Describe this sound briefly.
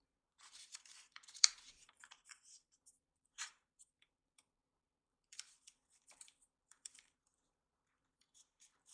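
Origami paper being folded and creased by hand, with short crackles and rustles as it is pressed and turned.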